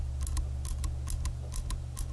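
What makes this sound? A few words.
keyboard switch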